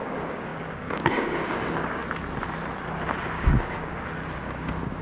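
Steady rushing noise of a Kickbike Fat Max's fat tyres rolling over a sanded, snow-packed road while it is pulled by dogs, with a few light clicks and one low thump a little past halfway.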